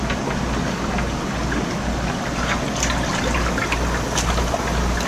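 Aerated live-shrimp tank bubbling and churning, with a steady low hum underneath. Small splashes and drips come as a hand net is dipped in and lifted out with live shrimp.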